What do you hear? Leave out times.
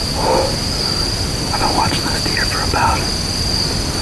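Steady high-pitched insect trill, as of crickets at dusk.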